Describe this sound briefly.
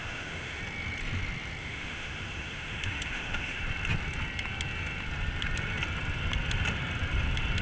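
Electric mountain bike with a Bafang BBS-02 mid-drive motor riding along a street: wind noise on the microphone and tyre rumble grow steadily louder as it gathers speed, over a faint steady whine.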